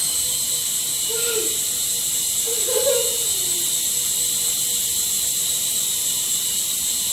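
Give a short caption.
Flutterbye Tinkerbell flying fairy toy in flight, its small electric motor and spinning wings giving a steady high-pitched buzz.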